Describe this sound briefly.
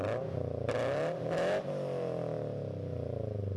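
Subaru BRZ's flat-four engine, fitted with Tomei headers and an Invidia N1 exhaust, running and being revved through the exhaust in a concrete parking garage. Pitch rises and falls with each rev.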